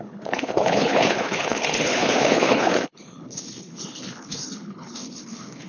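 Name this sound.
food mixing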